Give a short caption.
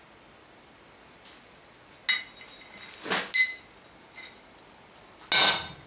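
A hammer striking a hand-held tool set on steel on the anvil, each blow giving a sharp metallic ring. A few spaced blows come first.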